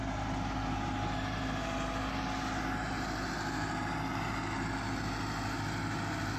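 Tractor's diesel engine running steadily as it pulls a laser-guided land leveler across the field, a continuous hum of several low tones.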